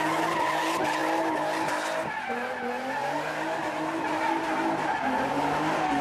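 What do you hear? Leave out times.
A car doing donuts: its engine revving hard, the pitch rising and falling over and over as the driver works the throttle, over the continuous squeal and screech of spinning tires on asphalt.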